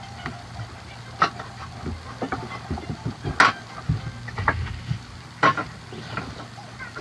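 Fabric being handled and pinned by hand: soft rustling and scraping with scattered small clicks and a few sharper ticks, the loudest about halfway, over a faint low hum.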